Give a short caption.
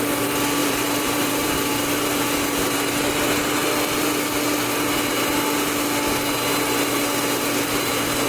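Crank polishing machine running steadily as an abrasive belt polishes the journals of a Porsche 911E crankshaft turning slowly at about 40 rpm: a continuous motor whir with a steady hum and belt hiss. It is a light polish of journals already within new-machine tolerance.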